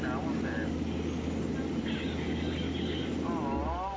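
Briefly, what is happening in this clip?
Jungle Cruise tour boat's motor running with a steady low drone, voices faint over it.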